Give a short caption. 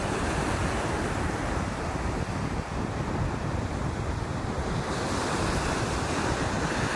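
Small waves breaking and washing up a sand-and-shingle beach.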